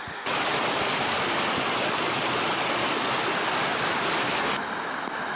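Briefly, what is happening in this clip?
Waterfall, a steady rush of falling water that jumps abruptly in level several times.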